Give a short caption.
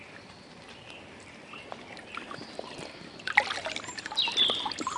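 Birds singing faintly.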